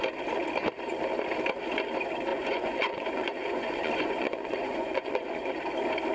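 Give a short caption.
Hay rake at work: its reel of tine bars turning and sweeping hay, giving a loud, steady, dense mechanical rattle and clatter.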